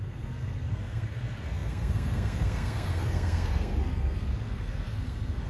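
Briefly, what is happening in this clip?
Street traffic on a wet road: a double-decker bus passes.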